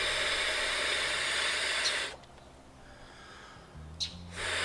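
Breath blown hard by mouth into the nozzle of a Klymit Luxe inflatable camping pillow: one long rushing blow of about two and a half seconds, a quick intake of breath, then a second blow starting near the end.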